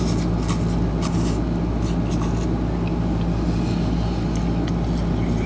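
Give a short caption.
Eating a mouthful of instant cup noodles off a fork.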